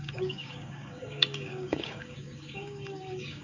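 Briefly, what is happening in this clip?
Birds chirping and calling.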